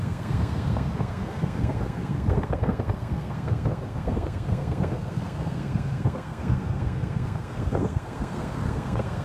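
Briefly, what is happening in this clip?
Wind buffeting the microphone over the steady running of a motorbike riding through motorbike traffic, heard from the pillion seat.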